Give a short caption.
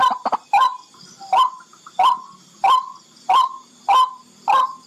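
White-breasted waterhen calling. A quick run of overlapping calls opens.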